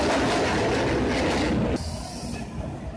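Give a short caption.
Fighter jet flying past overhead.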